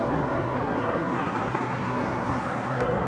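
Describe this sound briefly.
Steady urban street ambience: traffic noise from passing road vehicles.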